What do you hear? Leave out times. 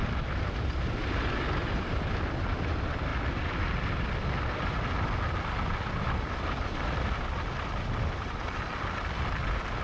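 Wind buffeting a moving microphone during a ski descent, a steady low rumble.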